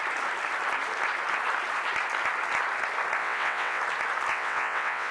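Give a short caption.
Audience applauding, a steady patter of many hands clapping together.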